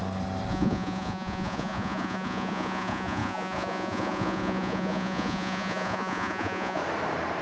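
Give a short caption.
Heavy truck's engine brake (Jake brake) barking through straight 7-inch exhaust stacks, a steady deep drone on the descent.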